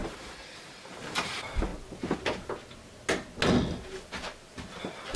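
A person getting up and walking with a few soft knocks and thuds, then an interior door handled at its knob and pushed shut with a sharp bang about three and a half seconds in.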